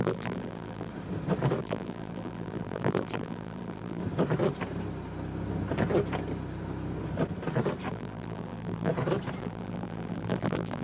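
Windscreen wipers sweeping the wet glass, one swish about every second and a half, over the steady low hum of the car's engine idling.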